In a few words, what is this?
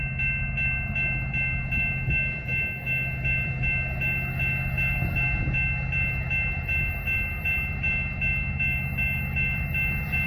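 freight train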